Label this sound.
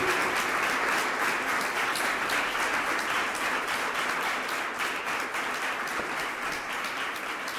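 applause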